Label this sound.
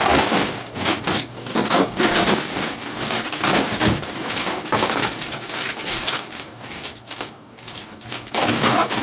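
foil balloon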